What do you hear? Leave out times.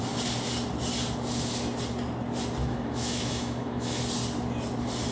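Hand rubbing and pressing ceramic hexagon floor tiles into thinset mortar: a run of short, irregular scraping strokes.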